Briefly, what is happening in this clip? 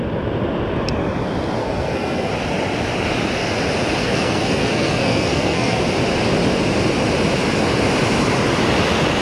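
Ocean surf breaking and washing over the beach, a continuous rushing noise that swells and eases as the waves come in.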